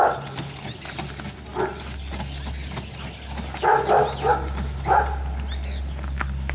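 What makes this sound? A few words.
dog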